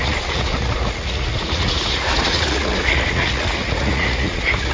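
Wind buffeting the camera microphone over the rumble and rattle of a mountain bike rolling fast down a rough, muddy trail.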